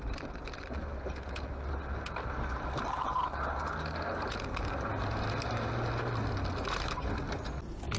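Car on the road: steady engine and road noise with scattered sharp clicks and knocks throughout, a little louder about two and a half to three and a half seconds in.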